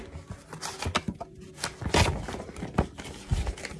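Papers and small belongings being handled and sorted in a small room: irregular rustling, with taps and knocks as things are picked up and put down.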